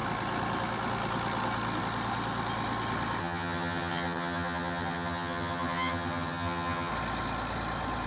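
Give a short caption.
Crawler bulldozer's diesel engine running steadily and loudly as the machine pushes soil with its blade.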